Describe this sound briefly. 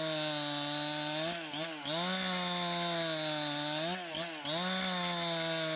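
Husqvarna 395 XP two-stroke chainsaw at full throttle, ripping lengthwise along a log to saw a plank.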